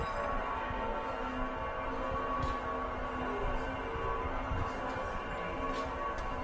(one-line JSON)
{"title": ":jaramanah: :church bells from the tape: - twentynine", "date": "2008-10-14 10:06:00", "latitude": "33.50", "longitude": "36.33", "altitude": "677", "timezone": "Asia/Damascus"}